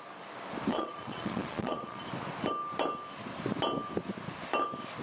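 Hammer blows on steel, about one a second, each with a short metallic ring.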